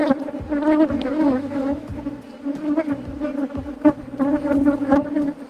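A mass of honeybees buzzing around an open wooden hive, a steady hum that wavers as single bees fly close. A few short sharp knocks and scrapes of a metal hive tool on the wooden frames come through it, the loudest about three and a half seconds in.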